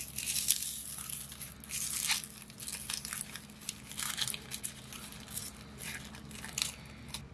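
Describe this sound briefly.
Crinkly foil wrapper of a chocolate truffle being twisted and peeled open by hand.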